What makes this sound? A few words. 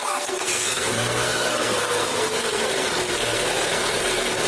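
car engine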